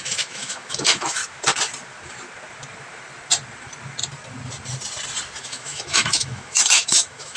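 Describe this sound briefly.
Utility knife cutting cardboard along a steel ruler.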